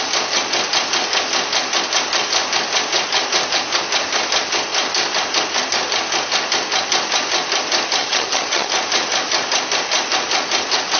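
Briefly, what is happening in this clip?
A CNY E900 portable computerized embroidery machine is stitching a design, its needle going up and down in a fast, even rhythm while the hoop carriage moves the fabric. It is a test run after repair and routine service.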